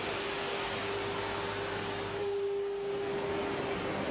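Quench water pouring onto red-hot metallurgical coke in a quench car, giving a loud, steady rushing hiss of water and steam, with a steady hum underneath.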